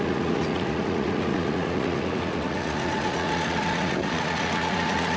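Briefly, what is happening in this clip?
Engine of a sewer jetter truck running steadily.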